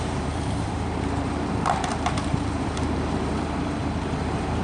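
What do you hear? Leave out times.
Chainsaw running, its pitch rising and falling as it cuts.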